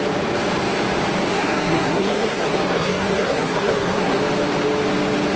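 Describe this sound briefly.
Pumps and electric motors of an HDPE pipe extrusion line running.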